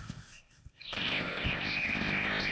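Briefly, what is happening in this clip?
A chorus of many small birds chirping and singing at dawn, with densely overlapping short calls.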